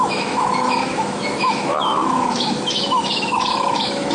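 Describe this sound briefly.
Several birds calling in the bush.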